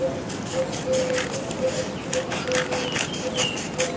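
Scissors cutting through a folded sheet of paper: a series of faint, irregular crisp snips.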